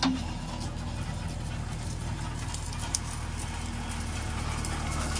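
JCB backhoe loader's diesel engine running steadily at an even pitch while the backhoe digs soil, with scattered sharp clicks and knocks, the plainest shortly after the start and another about two and a half seconds in.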